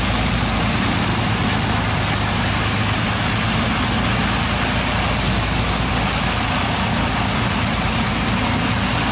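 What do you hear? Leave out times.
A single Merlin V12 piston engine of an Avro Lancaster running steadily on a ground run, a deep, even drone with the propeller turning.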